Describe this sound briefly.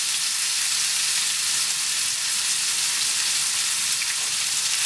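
Sliced onion and bacon bits sizzling steadily in a frying pan, stirred with a wooden spoon that scrapes and knocks against the pan now and then.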